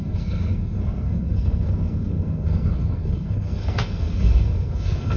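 Rubax-modernised 1983 Schindler passenger lift travelling downward: a steady low rumble of the car in motion, with a sharp click about three and a half seconds in.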